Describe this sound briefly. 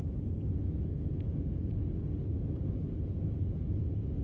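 Steady low roar of a Boeing 737's jet engines and rushing airflow heard inside the cabin as the airliner climbs after takeoff.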